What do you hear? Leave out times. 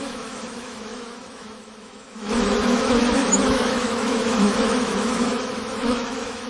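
Honeybees buzzing in a mass.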